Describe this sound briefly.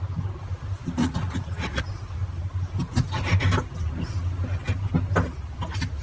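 A knife cutting raw lamb on a bamboo cutting board: scattered soft taps, scrapes and clicks of blade, meat and bone against the wood.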